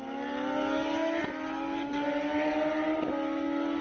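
Sport motorcycles accelerating hard at full throttle, the engine note climbing and then dropping back with each of about four quick upshifts.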